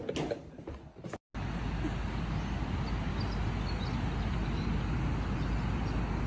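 A few light knocks, then after a brief gap a steady rushing noise with a deep low rumble: surf breaking on a beach.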